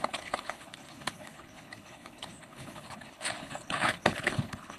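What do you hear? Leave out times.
Large fresh leaves rustling and crinkling in irregular faint clicks as hands fold and tuck them into a leaf parcel.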